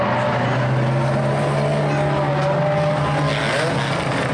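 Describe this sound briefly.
Several short-oval race cars lapping the track, their engines running hard and rising and falling in pitch as the drivers accelerate and lift through the bends.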